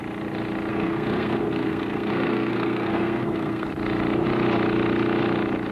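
Air compressor pumping nitromethane through plastic tubing, running with a steady droning hum that swells slightly in the first second.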